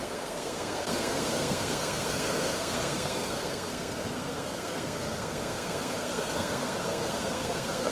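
Swollen, muddy floodwater rushing through a river channel in turbulent rapids: a steady, even rush of water.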